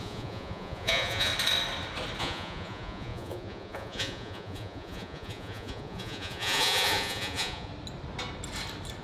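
Steel lifting chain from an overhead crane hook clinking and clanking against a welded steel frame as it is hooked on, in loud bursts about half a second in and again about six and a half seconds in, with lighter clicks between. A steady low drone runs underneath.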